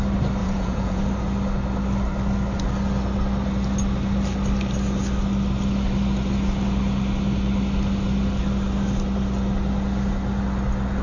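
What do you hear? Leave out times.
A motor vehicle engine idling steadily, a constant low hum with no revving.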